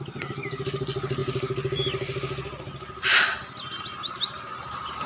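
A vehicle engine running with a rapid low pulsing, fading away about two and a half seconds in, with birds chirping briefly over it. A short loud rush of noise comes about halfway through.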